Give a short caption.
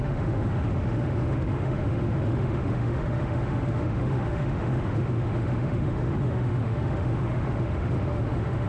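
Steady, unchanging low rumble with a noisy hiss above it, loud throughout and with no distinct events.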